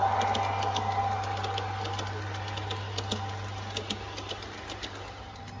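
Garden-railway model train running past and away: the locomotive's electric motor whine fades as the coaches roll by, their wheels clicking over the rail joints in quick irregular ticks.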